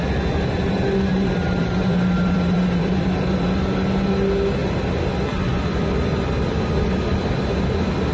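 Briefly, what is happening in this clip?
Steady, loud engine and airflow noise inside an Ilyushin Il-76 four-engined jet transport in flight, with several whining engine tones over it.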